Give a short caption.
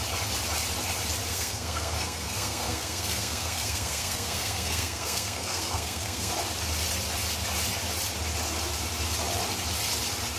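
Well-fried onion-tomato masala paste sizzling in a kadai while a wooden spatula stirs and scrapes through it, over a steady low hum.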